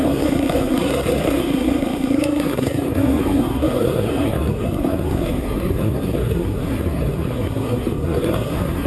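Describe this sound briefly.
Off-road motorcycle engine running under the rider, its note rising and falling with the throttle, with dirt and clatter from the trail.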